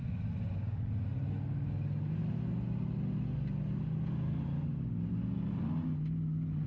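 An off-road vehicle's engine running and revving; its pitch rises about one and a half seconds in and dips briefly around five and a half seconds in.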